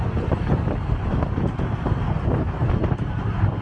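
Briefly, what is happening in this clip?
Auto-rickshaw's engine running steadily as it drives along, with road and wind noise, heard from inside the open cab.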